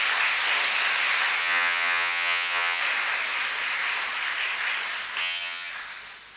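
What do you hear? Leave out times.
Audience applauding.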